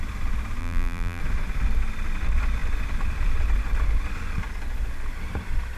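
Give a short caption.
Motorcycle running as it rides over a cobblestone street, with a heavy, uneven low rumble.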